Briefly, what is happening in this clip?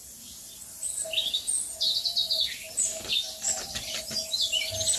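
A spoon and a fork clinking and scraping in shallow metal bowls as eggs are whisked, a run of light clicks, with birds chirping in the background.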